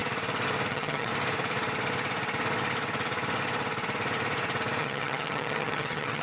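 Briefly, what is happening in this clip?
Small boat's engine running steadily while under way, with a constant drone.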